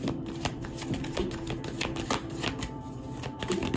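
A tarot deck being shuffled by hand: a rapid, irregular run of light card clicks and snaps.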